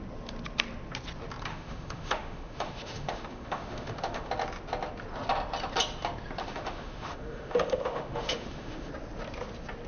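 Gloved hands handling and fitting small computer parts: an irregular string of light plastic and metal clicks, taps and rattles, a little busier about seven and a half seconds in.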